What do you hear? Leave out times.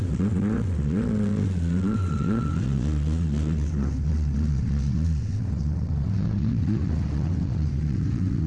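Snowmobile engines, the nearest the rider's own Arctic Cat, running at low speed and being revved. Several engines are heard at once, their pitch rising and falling with the throttle over a steady low rumble.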